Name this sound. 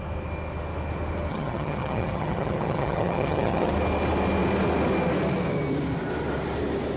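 freight train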